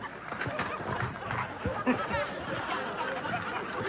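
Light snickering and chuckling laughter mixed with low murmured talk.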